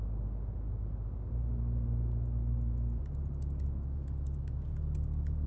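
Typing on a laptop keyboard: a quick, irregular run of key clicks starts about two and a half seconds in. Underneath is a low steady drone whose pitch steps down a couple of times.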